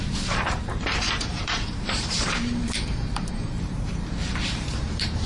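Paper rustling and being shuffled, with a scatter of short sharp clicks, over a steady low room hum.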